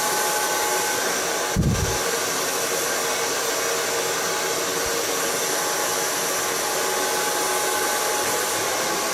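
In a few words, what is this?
hair dryer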